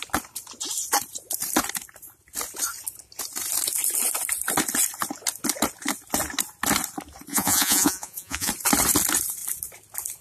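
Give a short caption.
Live fish flapping as they are taken from a cast net: irregular wet slaps and knocks against the net, the grass and the bucket, mixed with the rustle of the net mesh being handled.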